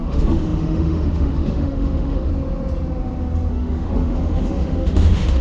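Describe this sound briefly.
Inside an Optare Solo single-deck bus under way: the diesel engine's note rises and falls several times through acceleration and gear changes over a steady low rumble.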